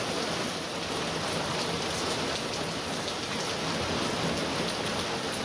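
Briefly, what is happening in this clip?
Torrential thunderstorm rain pouring down steadily, a flash-flood downpour.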